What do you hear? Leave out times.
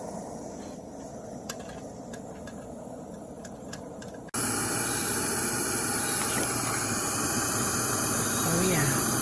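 Light metal clicks and taps as a canister backpacking stove is handled and screwed onto its gas canister.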